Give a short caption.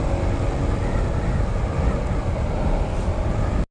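Motorcycle riding noise.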